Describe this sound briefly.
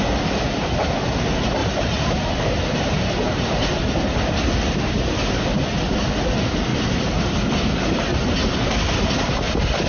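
Passenger train running at speed: a steady rumble of the coach with the wheels clattering over the rail joints.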